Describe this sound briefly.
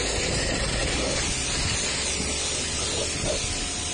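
Pressure-washer jet spraying water onto a car's body and wheel, a steady loud hiss of spray against the panels.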